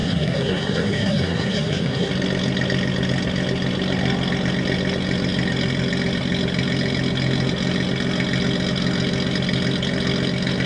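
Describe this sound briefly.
A boat's engine idling steadily.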